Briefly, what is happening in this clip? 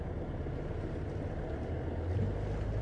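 A boat's motor running steadily, a low drone under wind and water noise.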